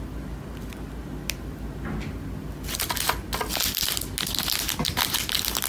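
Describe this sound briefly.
Crimped plastic wrappers of individually wrapped hard candies crinkling as they are handled and turned in the fingers. The crinkling comes in three bursts.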